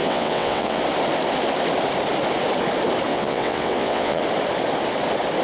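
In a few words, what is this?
river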